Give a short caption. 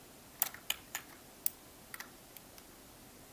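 Computer mouse and keyboard clicks while working in 3D modeling software.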